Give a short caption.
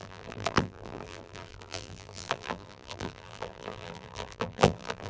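Clear plastic packaging and a cardboard Pokémon card box being pulled apart and handled: a steady run of crinkling, tearing and small clicks and taps.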